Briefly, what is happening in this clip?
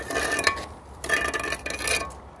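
Steel pointing trowel edge scraping along firm, freshly struck mortar joints in brickwork, trimming off the excess mortar so it falls away.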